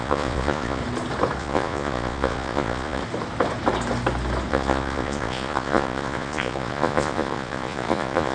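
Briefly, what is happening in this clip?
Steady rain falling on wet brick pavers and garden leaves, with many close individual drops tapping.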